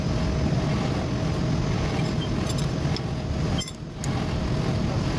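Steady hum of workshop machinery running, with a few light metallic clicks about two and a half and three and a half seconds in as a cutter is handled and fitted in the drilling machine's spindle.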